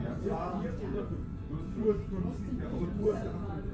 Linz, Österreich - granit linzer bierstube
granit linzer bierstube, pfarrgasse 12
Linz, Austria, January 2015